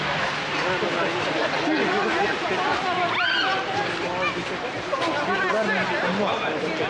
Place Jacques-Cartier, Montréal, QC, Canada - Place Jacques Cartier
Recording in front of a Maple syrup stand and a light installation, where multiple groups of people are walking through. This is a low amount of people that would usually fill up this area due to its proximity to various shops and restaurants. There was also supposed to be a small winter festival in this area.
Québec, Canada, 2 January 2021, 17:58